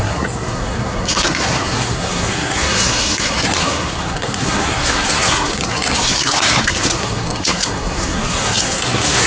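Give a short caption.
Small waves washing in over wet mud and gravel at the water's edge, with a few louder splashy washes, over a steady rumble of wind on the microphone.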